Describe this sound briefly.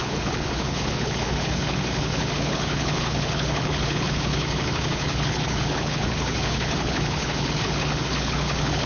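Engine of a small ride-on rice harvester running steadily as the machine cuts standing rice, a constant low hum under an even mechanical noise.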